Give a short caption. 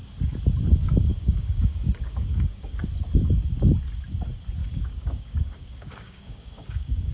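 Wind buffeting the microphone on an open fishing boat, a low uneven rumble, with small knocks of water against the hull.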